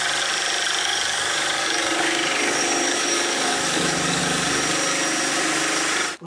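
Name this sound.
cordless drill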